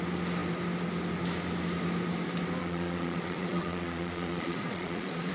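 Steady mechanical hum and whir of a running machine, even and unchanging, with a short louder hiss near the end.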